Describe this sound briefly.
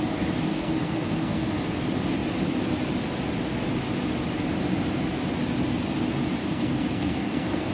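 Palm oil mill machinery running, with a conveyor carrying fresh fruit bunches into a large steel drum: a loud, steady industrial drone with a low hum and a few faint steady tones.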